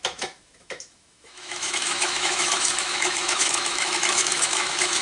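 A few clicks and knocks as the flat paddle is fitted to a KitchenAid Artisan stand mixer. About one and a half seconds in, the mixer starts and runs at a steady speed with a steady motor hum, its paddle churning cream, half and half and sugar in the steel bowl.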